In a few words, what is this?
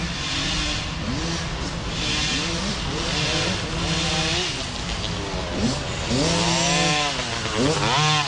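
dirt bike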